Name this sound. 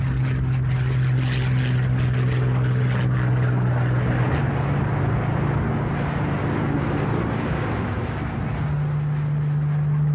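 propeller aircraft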